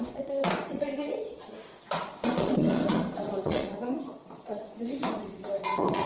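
Metal pots, dishes and mugs clinking and clattering as food and tea are served, with a few sharp clinks spaced about a second and a half apart, under indistinct voices.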